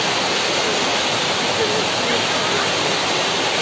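Steady rushing of a waterfall and the shallow stream running below it.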